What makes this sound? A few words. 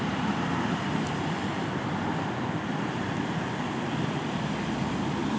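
traffic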